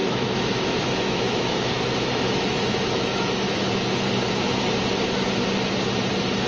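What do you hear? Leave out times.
Cabin noise of a McDonnell Douglas MD-82 in flight, heard from inside the cabin: its tail-mounted Pratt & Whitney JT8D turbofans running with the rush of air along the fuselage, a loud, even noise with a steady low hum under it.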